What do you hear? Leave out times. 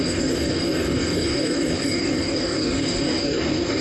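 Hydraulic pump of a Lesu RC hooklift truck with loader crane running steadily, a constant mechanical hum and whine, while the hooklift arm lowers the dump bin and the crane arm unfolds.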